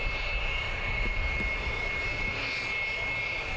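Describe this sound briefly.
F-16 fighter jets taxiing past at low power, one after another: the Pratt & Whitney F100 turbofans give a steady, high-pitched whine over a rushing hiss.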